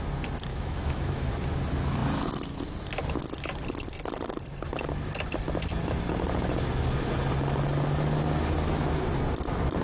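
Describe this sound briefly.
Car engine running and tyre and road noise heard from inside the cabin while driving.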